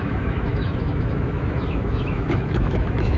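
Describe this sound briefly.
Outdoor traffic ambience at a railroad crossing.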